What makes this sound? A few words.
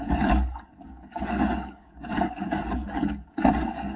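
water on hull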